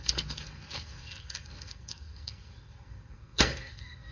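A 55 lb horse bow being shot: one sharp snap of the string as the arrow is released, about three and a half seconds in, after faint handling clicks.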